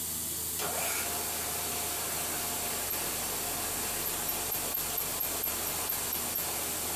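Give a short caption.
Steady shop hum.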